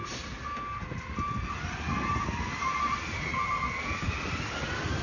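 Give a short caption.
Autocar recycling truck with an Amrep automated side-loader working at the curb: its engine runs and repeatedly revs up and down as the hydraulic arm works.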